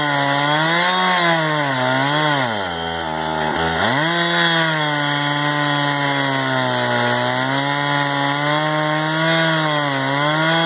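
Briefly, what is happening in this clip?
Two-stroke chainsaw on a chainsaw mill, running hard as it rips a slab lengthwise from a log.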